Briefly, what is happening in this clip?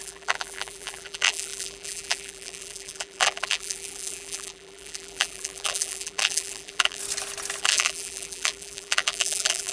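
Fine 320-grit abrasive sponge rubbed by hand over primer-coated MDF table legs: dry scratchy scuffing in irregular strokes with occasional sharper scrapes and knocks.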